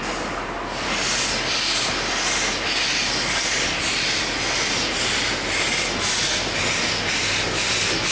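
Garratt steam locomotive G42 working, its exhaust chuffing steadily about twice a second, coming in about half a second in.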